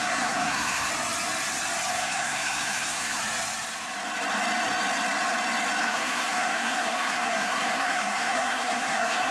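LNER Class A4 steam locomotive 60007 Sir Nigel Gresley coming slowly along the platform. About four seconds in the sound dips briefly and gives way to a steady hiss as the engine stands at the platform.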